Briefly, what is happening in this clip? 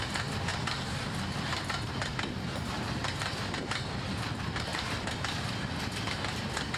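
Diesel freight locomotive approaching with a low engine drone.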